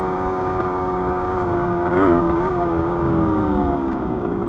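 A 1972 Yamaha LT2 100 Enduro's 100cc single-cylinder two-stroke engine running under way. Its pitch wobbles briefly about two seconds in, then eases down slightly as the throttle comes off.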